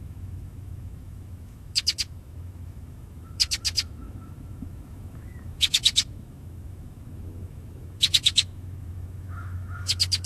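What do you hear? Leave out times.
Red-winged blackbird giving its chink call notes.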